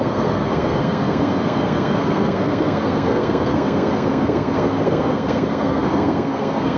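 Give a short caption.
A JR East Jōban Line train running steadily at speed, heard from inside the carriage: the even rumble of wheels on rail under a constant low hum and a faint high whine.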